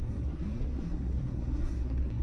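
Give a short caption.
Motorhome driving through city streets: a steady low engine and road rumble.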